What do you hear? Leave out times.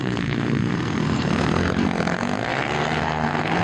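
Motocross dirt bike engines revving hard, the pitch climbing and falling again and again as the bikes accelerate and back off over the track. At times more than one bike is heard at once.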